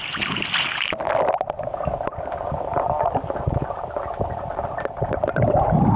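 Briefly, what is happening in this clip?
Pool water sloshing and splashing close to the microphone as a swimmer kicks upright in the water, with many small splashes and drips.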